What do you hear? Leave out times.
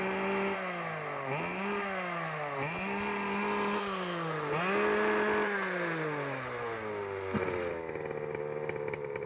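Small two-stroke kids' dirt bike engine running, its throttle blipped in quick sharp revs that each fall away.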